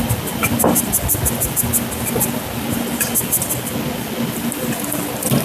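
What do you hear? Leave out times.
A dog sniffing and snuffling with its nose pushed into a fabric snuffle mat, with many small clicks as it roots through the strips.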